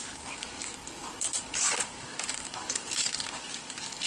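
Thin gold mirror cardstock and washi tape crinkling and crackling in the hands as die-cut shapes and metal dies are freed from the sheet: a few short rustles, about one and a half, two and three seconds in.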